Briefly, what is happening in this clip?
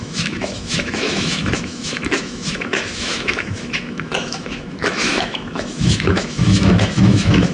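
American Akita licking and lapping at a cutting board to clean off the last traces of a cheeseburger.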